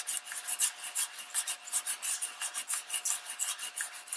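Soft cloth rubbed quickly back and forth over damp, embossed magazine paper, a faint scratchy rasp at about four strokes a second. The rubbing lifts the alcohol-dissolved ink off the raised areas to distress the paper.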